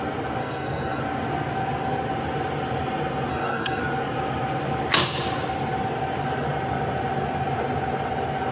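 Steady machine hum with a constant whine, from the Harrison 155 lathe running. A single sharp metallic click comes about five seconds in, as the lathe's controls are handled.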